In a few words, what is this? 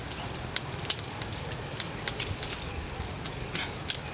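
food handling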